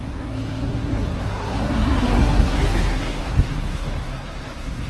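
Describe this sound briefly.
A motor vehicle passes close by.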